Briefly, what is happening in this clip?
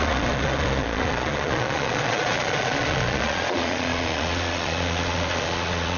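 KiHa 47 diesel railcar's engine running at the platform.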